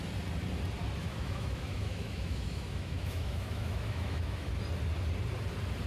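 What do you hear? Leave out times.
Steady low rumble of road traffic passing close by.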